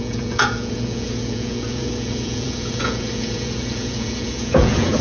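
Chunks of raw Italian sausage frying gently in hot olive oil in a pan, a soft sizzle over a steady low hum. A sharp click about half a second in and a heavy thump near the end.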